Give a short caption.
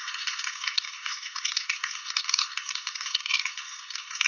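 Small polyresin tabletop water fountain running: a thin stream of water falling from its spout and trickling down through the tiered basins into the pebbled base, a steady fine patter of small splashes. It sounds thin, with no low tones.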